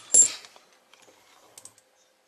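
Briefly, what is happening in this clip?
Metal coax plugs and wire leads clinking and rattling as they are handled and pulled off an amplifier on a workbench.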